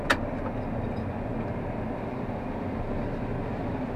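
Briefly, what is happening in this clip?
Combine harvester running with its corn head and threshing machinery engaged, harvesting corn, heard from inside the cab as a steady drone with a faint whine.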